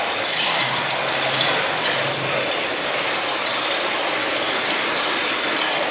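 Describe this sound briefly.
A steady hiss.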